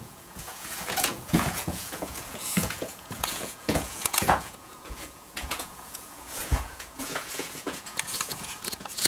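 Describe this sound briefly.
Footsteps on a steep wooden staircase: an uneven string of knocks and thuds on the treads.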